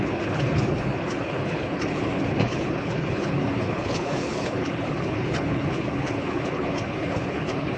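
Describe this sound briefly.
Steady engine and road noise of a vehicle driving along, heard from on board, with a couple of brief knocks from bumps in the road.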